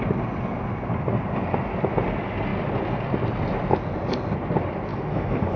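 Many fireworks going off across a city at once, merging into a continuous rumbling crackle, with a few sharper single bangs now and then.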